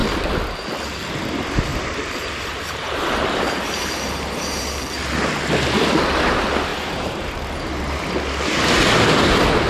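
Small sea waves breaking and washing up the sand at the shoreline, in several swells that rise and fall, the loudest about eight and a half seconds in.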